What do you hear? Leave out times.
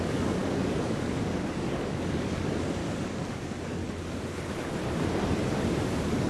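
Small sea waves washing onto a sandy beach.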